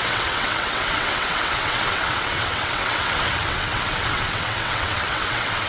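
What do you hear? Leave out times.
Steady hiss of heavy rain falling.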